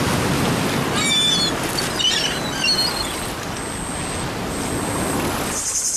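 Desert outdoor ambience: a steady hiss of background noise with a few high bird chirps about a half to two and a half seconds in. A high insect trill starts near the end.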